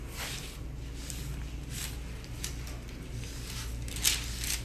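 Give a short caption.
Gloved hands wiping and cleansing the skin of a lower leg before waxing: scattered soft rubs and rustles, a few sharper crinkles, over a steady low hum.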